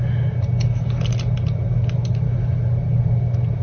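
Light, scattered clicks and rustles of a paper sticker being peeled and pressed onto a planner page with a pointed craft tool, over a steady low hum.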